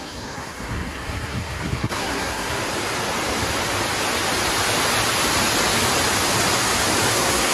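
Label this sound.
cascading water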